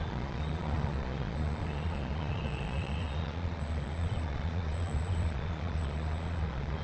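Wind blowing over the microphone: a steady low rumble with a hiss above it. A faint, thin, high-pitched chirp repeats about once a second.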